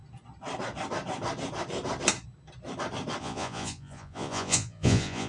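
Small metal sewing-machine plate, the one that spreads the thread around the shuttle, being rubbed by hand against an abrasive in rapid back-and-forth strokes. The strokes come in several short runs with brief pauses. The plate is being polished smooth to stop the thread from catching and snapping.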